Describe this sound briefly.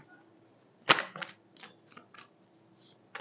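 A deck of tarot cards being shuffled by hand: soft, irregular clicks and flicks of card against card.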